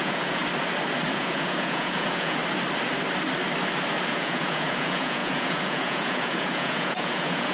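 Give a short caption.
Steady rushing noise of a large aquarium's water circulation, with return pipes and powerheads driving a strong current round the tank.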